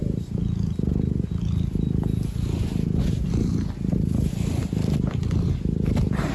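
Young tabby cat purring steadily close up while being stroked, the purr swelling and easing with each breath about once a second. A brief low bump near the end.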